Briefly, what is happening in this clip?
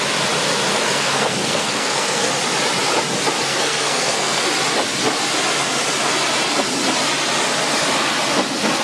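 A pressure washer's motor hums steadily.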